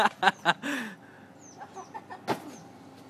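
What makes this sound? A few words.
laughter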